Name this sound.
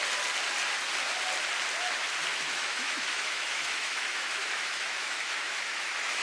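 audience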